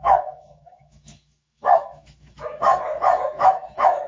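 A dog barking: a single bark near the start and another about two seconds in, then a quick run of about six barks, roughly three a second, near the end.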